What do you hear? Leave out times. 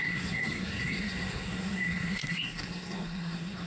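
A few sharp clicks from a Leica M3 rangefinder camera being handled as its baseplate is unlocked for loading film, over short bird chirps and a steady low hum.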